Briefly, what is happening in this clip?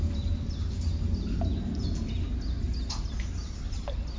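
Nature ambience: many small birds chirping and twittering, with a few water drips plinking, over a steady low drone.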